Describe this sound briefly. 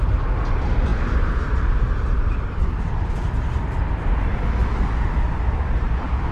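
CSX intermodal freight train of double-stacked container cars rolling across an overpass, a steady rumble with scattered light clicks, mixed with road traffic passing underneath.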